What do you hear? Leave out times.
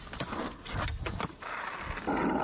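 Skateboard wheels rolling on concrete, with several sharp clacks of the board popping and landing during tricks.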